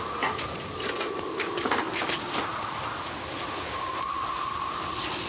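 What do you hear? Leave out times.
Steady wind with a faint wavering whistle, the sound of a storm blowing up, with a few light clicks and knocks over it.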